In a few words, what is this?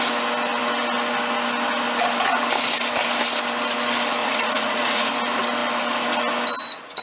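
microwave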